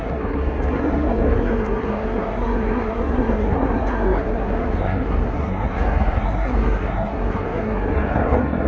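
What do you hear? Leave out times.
Several helicopters flying overhead in formation: a steady drone of rotors and engines that eases a little in the later part.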